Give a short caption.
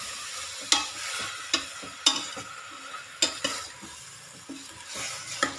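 Frying sizzle in a stainless steel pressure cooker as mushrooms, onion and tomato are stirred.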